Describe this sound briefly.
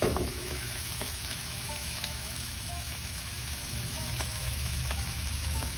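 Chop suey ingredients sizzling in a hot pan as they are stir-fried, with the spatula clicking and scraping against the pan every now and then.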